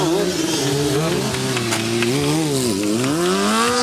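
Stunt motorcycle engine being revved hard, its pitch swinging up and down over and over, dropping deeply about three seconds in and then climbing steadily.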